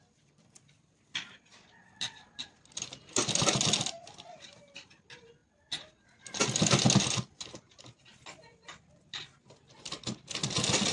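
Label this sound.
sewing machine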